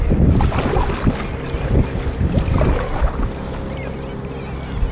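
Water lapping and slapping against a plastic fishing kayak's hull, with wind buffeting the microphone in irregular gusts.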